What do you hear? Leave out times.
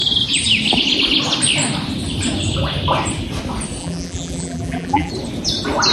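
Songbirds singing: a fast high trill.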